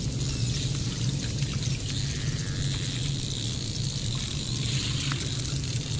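Water rushing and trickling over a steady low hum. Near the end comes a high whistle rising in pitch, the start of the cetacean whistles.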